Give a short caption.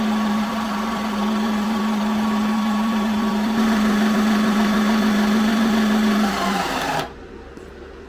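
E-Heelp 12 V electric hydraulic jack's motor and pump running with a steady hum as the unloaded ram extends to full length, with small jumps in level where the footage has been cut.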